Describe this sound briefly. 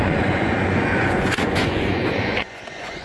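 Loud, rough rushing noise of jet aircraft heard over the airfield with wind buffeting the microphone.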